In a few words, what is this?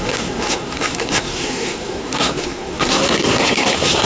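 plastic sheet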